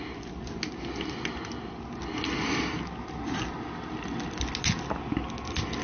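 Foil wrapper of a Yu-Gi-Oh booster pack being torn and peeled open by hand, with faint crinkling. Two sharp clicks come about four and a half and five and a half seconds in as the cards are handled.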